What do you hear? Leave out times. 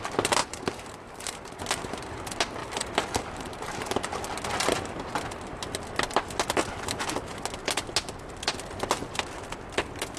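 Open wood campfire crackling.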